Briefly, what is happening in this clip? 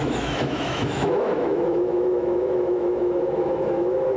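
Williams FW15C Formula 1 car's Renault V10 engine running at a steady, unchanging pitch.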